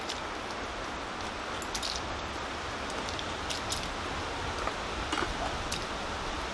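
Steady outdoor background hiss with scattered light clicks and ticks, a couple of them sharper about two seconds in and near the end.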